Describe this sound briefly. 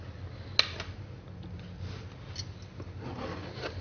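A knife blade drawn around the inside walls of a square stainless-steel cake frame to loosen the set cake, scraping faintly along the metal. There are a few sharp clicks of the blade against the frame.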